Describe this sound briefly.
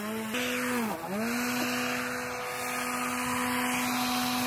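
Litheli 40V cordless brushless electric lawn mower cutting very tall, overgrown grass: a steady motor hum whose pitch sags briefly and recovers again and again as the blade takes on the thick grass, with a rushing noise of cutting over it at times.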